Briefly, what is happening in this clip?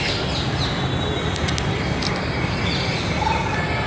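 Outdoor park ambience.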